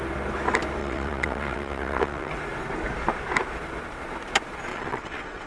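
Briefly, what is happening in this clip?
A 2008 Honda Hornet 600's inline-four engine runs at low speed under wind noise and tyre hiss on a wet road, with scattered sharp ticks.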